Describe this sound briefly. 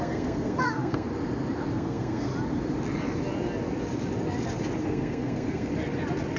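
Steady jet airliner cabin noise, engine and rushing air, inside an IndiGo Airbus A320-family jet on low approach, with faint scattered voices.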